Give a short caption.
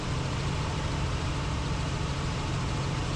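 Helicopter in flight: its engine and rotors make a loud, steady drone with a strong low hum that does not change.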